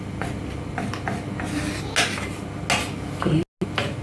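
Wooden spatula stirring a simmering curry in a metal frying pan, knocking and scraping against the pan several times, the loudest knock about halfway through.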